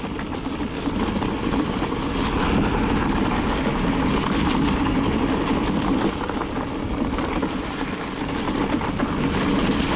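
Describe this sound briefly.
Mountain bike rolling down a dry forest singletrack: knobby tyres running over dirt and dead leaves, with a constant rough rumble and many small knocks and rattles from the bike.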